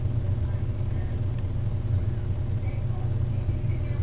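A steady low rumble with no change in level.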